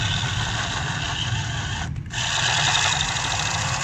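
Remote-control toy car's small electric motor and gears whirring steadily as its wheels spin in sand, with a brief break about two seconds in.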